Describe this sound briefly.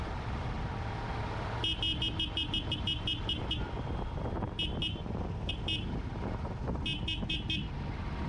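Vehicle horns honking in slow road traffic over a steady rumble of engines and wind.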